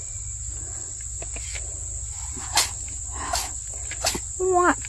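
Insects outdoors keep up a steady, high-pitched chorus, with two sharp clicks about two and a half and four seconds in.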